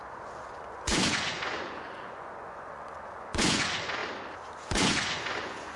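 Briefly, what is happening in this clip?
A gunfight: about twenty gunshots, each with a short echoing tail.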